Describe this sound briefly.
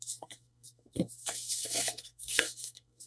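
Sheet of printer paper crackling and rustling faintly under the fingers as a crease is reversed and a pocket pressed flat.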